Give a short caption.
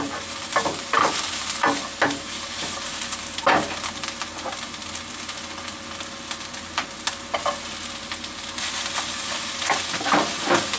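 Julienned carrots and green bell pepper strips sizzling in sesame oil in a nonstick frying pan, stirred with a wooden spatula that clicks and scrapes against the pan.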